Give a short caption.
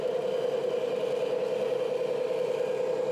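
Radio-controlled model heavy-haul truck running under load: a steady motor hum with a fast, even flutter.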